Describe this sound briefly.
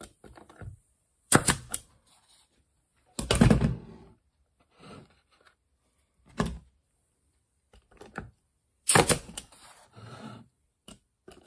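Pneumatic stapler firing, a series of separate sharp snaps and thunks with softer knocks between them. The air pressure is running out because the compressor has been switched off, so the staples are not driving fully home.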